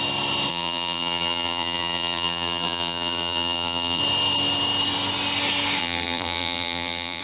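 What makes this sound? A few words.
table saw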